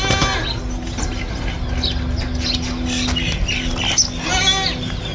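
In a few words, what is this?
livestock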